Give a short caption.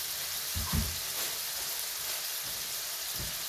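Four hamburger patties sizzling in a frying pan: a steady frying hiss.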